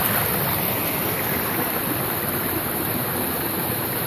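Steady, even rushing noise, with no distinct events.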